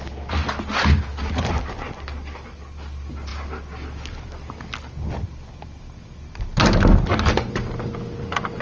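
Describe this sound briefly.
Light knocks and a door being handled.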